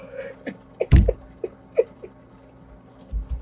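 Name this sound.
laughter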